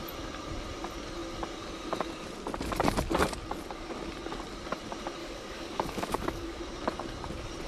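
Bicycle ride noise: wind rumble on the microphone and tyre noise, with many small clicks and rattles from the bike, swelling into a louder rush about two and a half seconds in.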